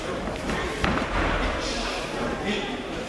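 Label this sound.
body fall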